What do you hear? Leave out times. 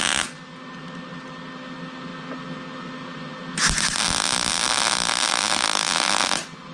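Arc welding on steel.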